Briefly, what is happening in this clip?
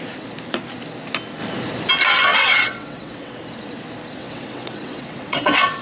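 Metal spatula scraping and clinking against a cast-iron skillet and a grill grate as scrambled eggs and sausages are lifted onto a plate.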